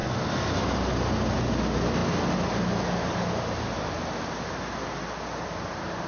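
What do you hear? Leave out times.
A vehicle driving past.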